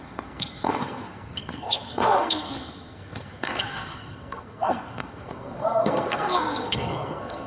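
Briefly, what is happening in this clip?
Tennis rally on a hard court.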